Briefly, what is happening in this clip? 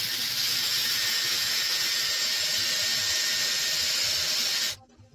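Dyson Airwrap Multistyler blowing air through a curling barrel with hair wrapped around it.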